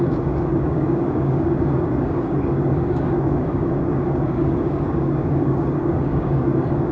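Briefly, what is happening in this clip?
Passenger airliner cabin noise in flight: the steady drone of the engines and rushing air, with an even low hum.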